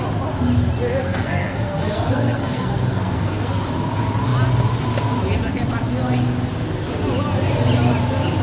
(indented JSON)
{
  "title": "Cancha de futbol, Mompós, Bolívar, Colombia - Partido en la tarde",
  "date": "2022-04-22 15:32:00",
  "description": "Un grupo de jóvenes juegan fútbol en una cancha de tierra junto al río Magdalena",
  "latitude": "9.23",
  "longitude": "-74.42",
  "altitude": "23",
  "timezone": "America/Bogota"
}